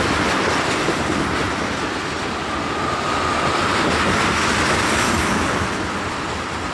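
Loaded crude oil tank cars of a freight train rolling steadily past close by, their steel wheels running on the rails with a few faint knocks. A thin, faint squeal rises and fades about halfway through.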